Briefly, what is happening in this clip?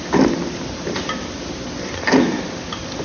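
A few faint, irregular clicks and taps, about five in all.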